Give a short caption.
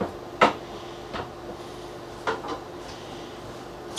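Scattered light clicks and knocks, about ten of them.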